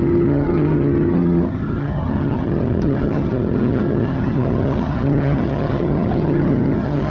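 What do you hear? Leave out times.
Motocross dirt bike engine running hard, its pitch repeatedly climbing as the throttle opens and dropping between bursts.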